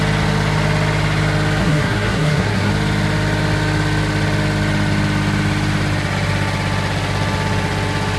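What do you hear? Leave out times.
Thomas 85 skid steer's engine running at a steady speed while the machine drives up a short flight of steps, its pitch shifting slightly a few times.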